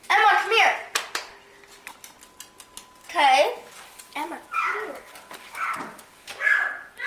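A young girl's voice in short bursts of unclear vocalizing, with a run of light clicks and taps between about a half and two and a half seconds in.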